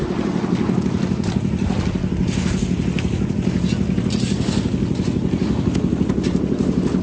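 A small engine runs steadily throughout, with short scraping and slopping sounds from wet concrete being tipped and worked.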